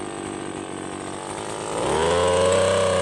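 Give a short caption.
Mitsubishi TB43 two-stroke engine of a backpack brush cutter idling.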